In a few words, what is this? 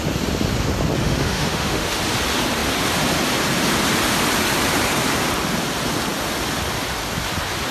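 ocean waves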